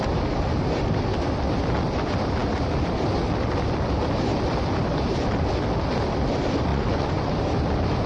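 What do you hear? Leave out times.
Passenger train running at speed, heard from an open window as a loud, steady rush of rail and wheel noise with wind buffeting the microphone.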